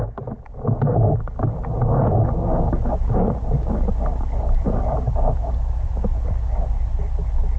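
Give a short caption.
Muffled underwater noise picked up by a submerged camera: a steady low rumble of moving water with irregular dull thumps and sloshing as the spearfisher moves.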